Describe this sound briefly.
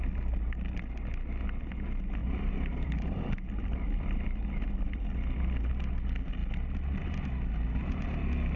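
Pit bike's small single-cylinder four-stroke engine revving up and down as it is ridden over a rough dirt track, with heavy wind rumble on the microphone and repeated knocks from the bumps.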